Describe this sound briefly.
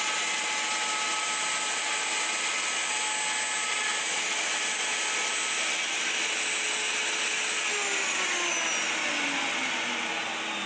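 CNC router spindle with a 1/8-inch bit cutting thin Lexan polycarbonate sheet: a steady high whine over the rush of the dust-collection vacuum.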